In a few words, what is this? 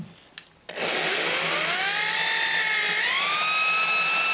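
electric drill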